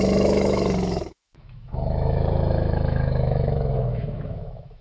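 Two long, deep animal roars: the first breaks off sharply a little over a second in, and the second, longer one fades away near the end.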